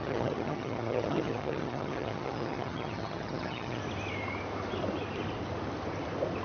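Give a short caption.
Steady rush of river water flowing below a dam, with small birds chirping briefly now and then.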